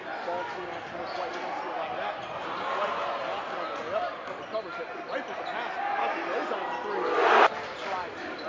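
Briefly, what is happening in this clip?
Live gym sound of a high school basketball game: a basketball dribbled on the hardwood floor, sneakers squeaking and spectators' voices in a large, echoing gym.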